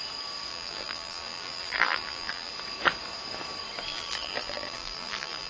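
Steady high-pitched insect chirring in woodland. About one and a half seconds in comes a short crackle of dry leaves and twigs underfoot, then a sharp click a second later and a few lighter crackles.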